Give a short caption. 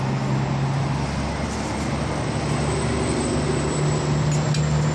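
A steady low engine hum over a noisy background.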